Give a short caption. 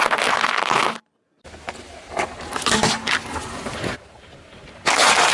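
A car tyre slowly rolling over and crushing things in three separate takes.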